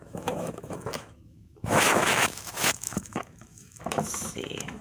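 Clear plastic blister packaging crackling and rustling as Beyblade tops are worked out of their moulded tray, with scattered clicks and one loud crinkling burst about two seconds in.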